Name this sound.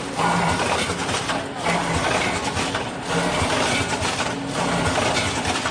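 packing machine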